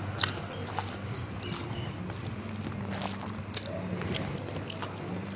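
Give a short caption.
A person eating rice and curry close to the microphone: wet chewing, lip smacks and mouth clicks come again and again. A steady low hum runs underneath.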